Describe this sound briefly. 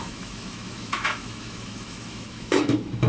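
Glass lid set onto a stainless steel wok.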